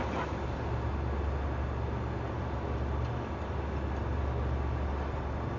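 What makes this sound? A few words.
city traffic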